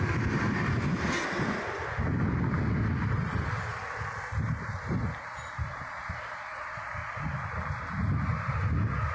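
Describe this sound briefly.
Road traffic on a multi-lane avenue: cars, pickups and a minibus driving by below.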